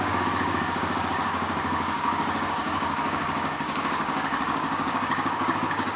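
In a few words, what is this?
motorcycle engine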